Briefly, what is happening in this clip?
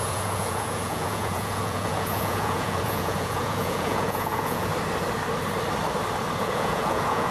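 A passenger train passes at speed.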